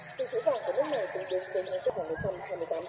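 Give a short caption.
Many short, wavering, voice-like animal calls overlapping in a steady chorus, with faint short high chirps above them.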